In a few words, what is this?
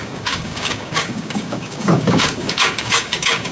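puppy claws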